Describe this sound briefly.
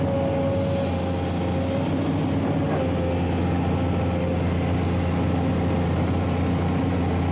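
Diesel engine of heavy machinery running steadily at an even, unchanging speed, with a strong low hum.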